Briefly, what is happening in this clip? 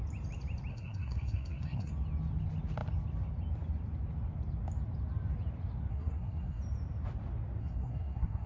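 Songbirds calling over steady outdoor background noise.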